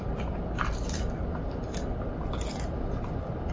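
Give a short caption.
A Jindo mix dog chewing a chicken-wrapped dried capelin treat.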